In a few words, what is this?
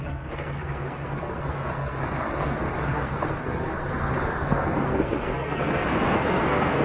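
sea waves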